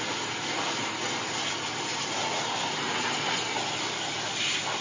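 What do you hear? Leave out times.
Pressure washer spraying a high-pressure water jet onto a forklift's metal frame and engine compartment: a loud, steady hiss.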